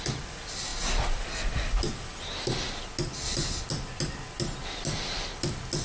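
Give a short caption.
A dozen or more faint, irregular mouse clicks as the keys of an on-screen TI-83 Plus calculator emulator are pressed to enter a calculation.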